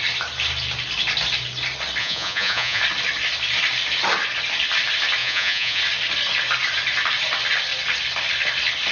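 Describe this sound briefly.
Hot oil sizzling steadily around a whole fish and garlic cloves frying in a wok, with frequent small crackles and pops.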